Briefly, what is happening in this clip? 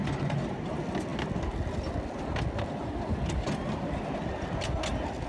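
Small park ride train's open carriages rolling along the track: a steady low rumble with irregular clicks and knocks.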